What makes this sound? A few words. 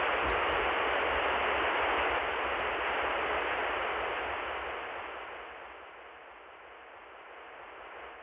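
television static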